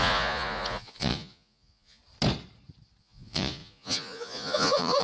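Road traffic noise for about a second, then three sharp blows about a second apart as a stone is struck against a BMW saloon's side window, the glass not breaking, followed by a fainter knock.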